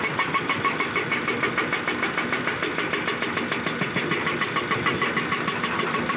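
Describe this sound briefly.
SHS 81 hydraulic rock breaker on an excavator hammering rock with rapid, continuous blows over the excavator's engine.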